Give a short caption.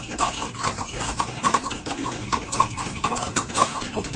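Chickens clucking, a mother hen with her chicks, over a dense, continuous run of short clicking sounds.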